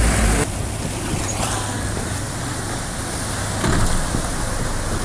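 Wind and water noise on a small boat under way with its Honda 150 outboard motor running. A heavy wind rumble on the microphone drops suddenly under half a second in, and a brief loud thump comes about three and a half seconds in.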